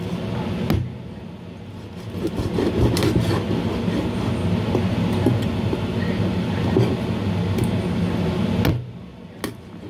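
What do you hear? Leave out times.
Meat cleaver chopping raw chicken on a cutting board.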